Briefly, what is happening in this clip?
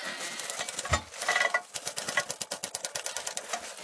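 Sped-up time-lapse sound of hand-tool work on a compact tractor: runs of rapid, even clicking and rattling from wrenches and tools on metal, pitched up and thin.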